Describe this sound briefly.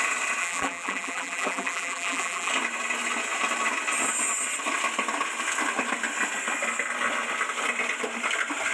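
JG 25 grass chopper running, its electric motor driving the cutter by V-belt while grass is shredded: a steady loud whirring grind with a hissy edge, flaring briefly higher a few times.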